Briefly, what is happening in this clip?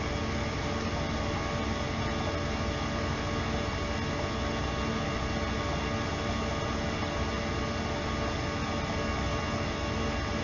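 Flow-through ultrasonic cleaning tank running: a steady mechanical hum and hiss from the circulating pump, the water jet and the ultrasonic transducers, with many steady whining tones over the noise.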